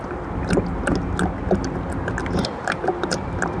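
Engine oil pouring out of a jug through a plastic funnel into a Ford Duratorq DI diesel's oil filler, glugging with irregular soft clicks.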